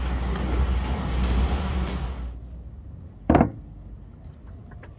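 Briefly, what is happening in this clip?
A workshop power tool runs loudly and steadily.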